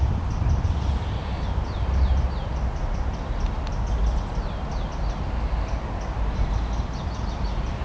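Small songbirds singing in the trees: a string of short, high chirps and down-slurred whistles repeating through, over a steady low rumble.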